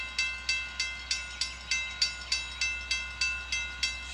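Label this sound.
crossing bell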